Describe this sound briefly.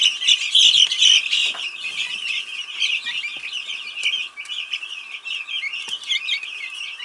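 A brood of young Easter Egger chicks peeping and chirping without pause while they peck at bread.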